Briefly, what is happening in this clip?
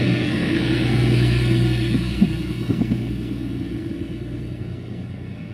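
Road traffic passing.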